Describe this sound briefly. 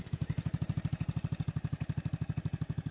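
1986 Honda Helix 250 scooter's single-cylinder four-stroke engine idling steadily through an EMPI stainless steel Supertrapp-style disc muffler fitted with 6 of its 12 discs.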